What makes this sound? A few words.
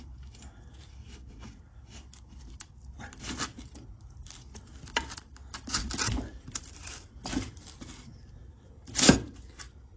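hammer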